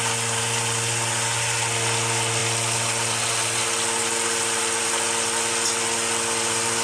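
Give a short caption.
Hand-held stick blender running with a steady motor hum, its blade chopping diced ginger in oil down in a tall plastic pot.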